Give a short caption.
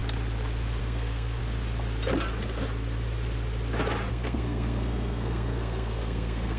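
Excavator's diesel engine running steadily over an even hiss, with a few short knocks and clunks.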